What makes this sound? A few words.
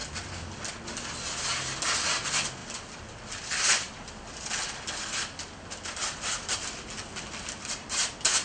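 paper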